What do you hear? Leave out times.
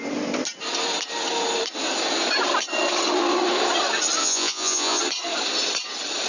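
Hammer striking a steel punch against a sheet of metal resting on a small anvil block.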